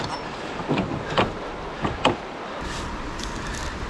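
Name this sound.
splashing fish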